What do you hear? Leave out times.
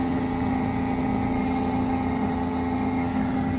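A steady hum with many even overtones, unchanging in pitch and level.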